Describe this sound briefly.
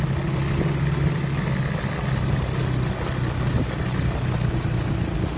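Quad bike engine running with a steady drone.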